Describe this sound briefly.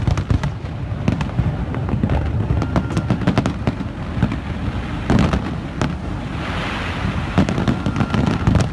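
Large aerial fireworks display: a continuous, irregular barrage of booming shell bursts, many overlapping.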